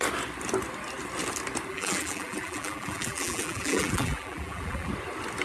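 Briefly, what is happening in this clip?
A clear plastic bag and a plastic container handled, giving scattered crinkles, clicks and light knocks.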